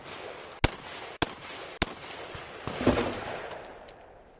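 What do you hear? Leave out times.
Pistol-caliber carbine firing a string of about eight quick shots.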